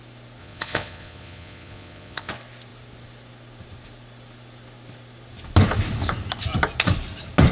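A table tennis ball ticking lightly on a hard surface, two quick double bounces about a second apart, over a steady hall hum. About six seconds in comes a louder run of thuds and clatter, with a heavy knock near the end.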